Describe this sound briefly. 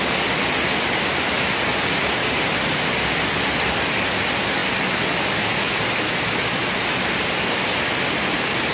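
Heavy rain falling steadily in a downpour, a dense even hiss of rain on wet pavement and puddles.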